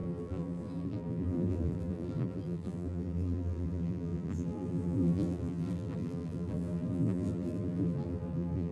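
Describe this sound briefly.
Steady road and engine noise heard from inside the cabin of a moving car: a low rumble.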